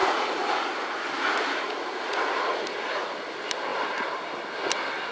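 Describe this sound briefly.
Airbus A320-211's CFM56 jet engines on final approach with the landing gear down, a steady rushing drone that gradually fades as the airliner passes.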